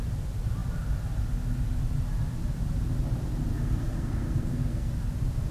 Soundscapes > Nature
Dendrophone is a site-specific sound installation by Peter Batchelor located in Alice Holt Forest, Surrey, UK, that transforms local environmental data into immersive sound textures. These recordings are made directly from the installation’s multichannel output and capture both its generative soundscape and the ambient natural environment. The sounds respond in real-time to three key ecological variables: • Humidity – represented sonically by dry, crackling textures or damp, flowing ones depending on forest moisture levels. • Sunlight energy – conveyed through shifting hissing sounds, juddery when photosynthetic activity is high, smoother when it's low. • Carbon dioxide levels – expressed through breathing-like sounds: long and steady when uptake is high, shorter and erratic when it's reduced. The installation runs on a DIY multichannel system based on Raspberry Pi Zero microcomputers and low-energy amplifiers.